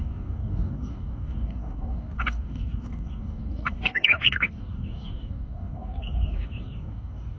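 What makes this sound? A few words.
bulbul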